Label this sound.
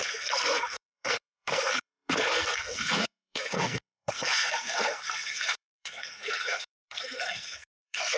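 water splashing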